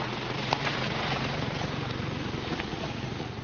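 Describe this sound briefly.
Pickup truck engine running at low speed as the truck rolls past at close range, with its tyres crunching on the dirt road.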